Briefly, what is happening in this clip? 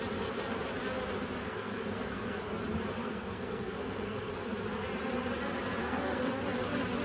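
Honeybees of a nucleus colony buzzing steadily as they fly in and out of the hive entrance, a continuous hum.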